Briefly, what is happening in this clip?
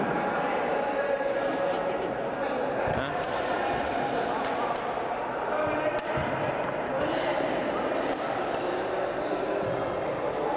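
Babble of many voices in a large indoor sports hall, with frequent sharp clicks of badminton rackets striking shuttlecocks and a few low thuds.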